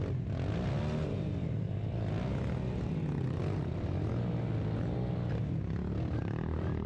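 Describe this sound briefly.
Off-road motorcycle engine running and revving up and down as the bike is ridden, with frequent clattering and scraping knocks throughout.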